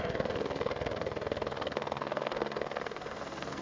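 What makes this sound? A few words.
sled dogs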